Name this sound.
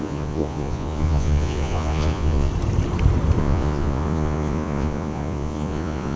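wind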